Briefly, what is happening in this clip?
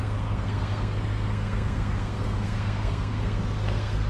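A steady low mechanical hum under a constant hiss, unchanging throughout.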